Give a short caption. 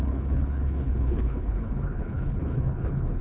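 A car driving along a road: a steady low rumble of engine and tyres.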